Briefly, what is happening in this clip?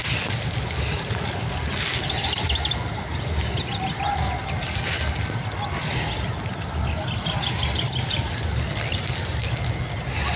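An insect trilling steadily on one high, finely pulsed note.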